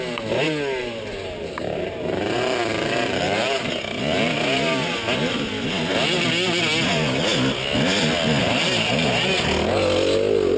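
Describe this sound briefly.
Dirt bike engines revving up and down under load on a steep dirt hill climb.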